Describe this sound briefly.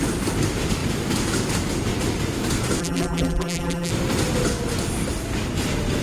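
Kawasaki R188 subway train pulling into an elevated station: a loud, steady rumble of wheels on rail.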